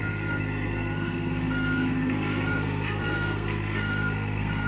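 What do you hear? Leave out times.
Diesel engine of a John Deere 35G compact excavator running steadily.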